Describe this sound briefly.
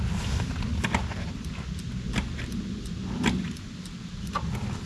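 Scattered sharp clicks and light metallic jingling, like keys or gear being handled, over a low steady rumble.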